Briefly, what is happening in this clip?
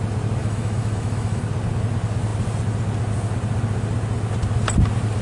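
Steady low hum of an engine running.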